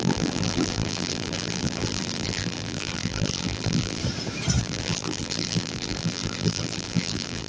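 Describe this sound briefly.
Freight train of covered hopper wagons passing close by, the wheels rumbling and clattering over the rail joints.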